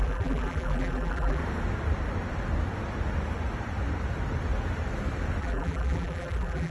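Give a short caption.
Street traffic: a steady rumble of cars and trucks moving along a multi-lane boulevard.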